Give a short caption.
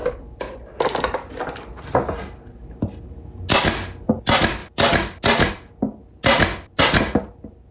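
Senco pneumatic nailer firing nails into plywood as a glued ring is fastened down, each shot a sharp crack.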